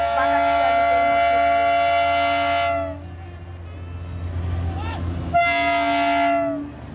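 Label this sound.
train horn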